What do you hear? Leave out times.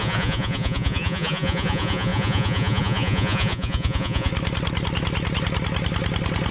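Engine of a miniature stationary engine model driving a toy rice mill.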